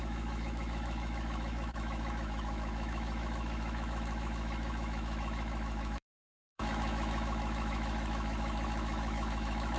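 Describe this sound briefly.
Jeep Grand Cherokee Trackhawk's supercharged 6.2-litre V8 idling steadily through a Borla ATAK exhaust.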